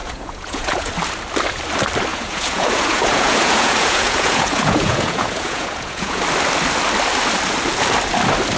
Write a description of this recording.
Sound of the waves, Small port, Pat tide dock, Zoom H6 +Rode NT4